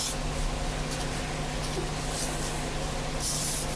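Marker pen scratching across paper in short drawing strokes: a brief stroke at the start and a longer one near the end.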